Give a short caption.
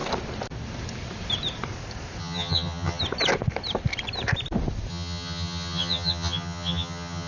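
Baby chicks peeping in short, high chirps that come in loose clusters.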